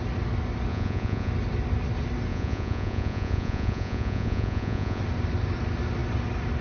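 Ferry's engine running steadily underway: a constant low rumble with a steady hum, over the rushing wash of water along the hull.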